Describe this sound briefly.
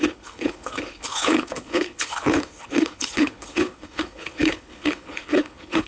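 Ice being bitten and chewed up close. First a slab of clear ice is bitten and crunched in a steady rhythm.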